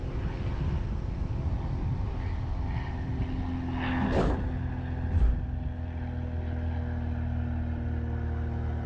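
Car engine and road noise as the car slows to a stop, with a short scraping rush about four seconds in and a single thump about a second later; the engine then idles steadily.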